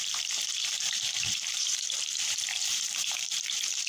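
Onion slices frying in hot oil in a pan: a steady, dense sizzle with fine crackling.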